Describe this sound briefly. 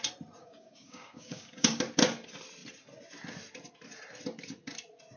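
Scattered clicks and knocks of objects being handled and set down on a workbench.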